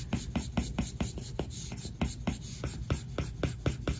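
Apple Pencil tip rubbing and ticking on an iPad's glass screen in quick back-and-forth smudging strokes, a faint click about five times a second.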